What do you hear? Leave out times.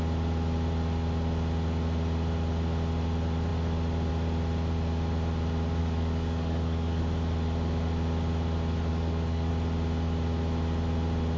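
Steady drone of a Cessna 172's piston engine and propeller heard inside the cabin: an even low hum with several steady tones, unchanging throughout.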